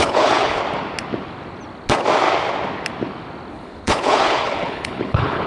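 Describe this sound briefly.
Beretta 92S 9mm pistol firing.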